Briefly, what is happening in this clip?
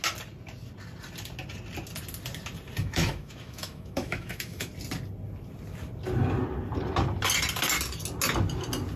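Kitchen handling sounds: a ceramic plate knocking and sliding on a stainless-steel sink counter.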